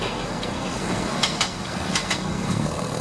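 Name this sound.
road traffic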